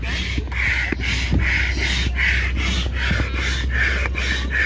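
Large hand-operated stand pump being worked up and down, pushing air through its hose into a side air chamber of an inflatable kayak: an even, rhythmic whoosh of air, about two strokes a second.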